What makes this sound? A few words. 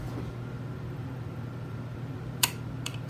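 plastic toy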